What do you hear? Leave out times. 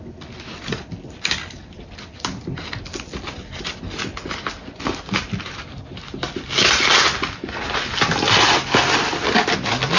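Corrugated cardboard mail packaging being handled and torn open by hand.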